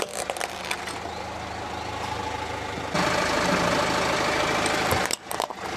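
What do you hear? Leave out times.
Car engine running as a tyre creeps over and crushes small toys, with several sharp cracks and crunches of breaking plastic.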